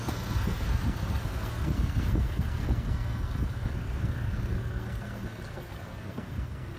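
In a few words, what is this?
vehicle engine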